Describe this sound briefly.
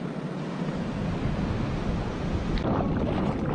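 Small surf washing steadily onto a sandy beach.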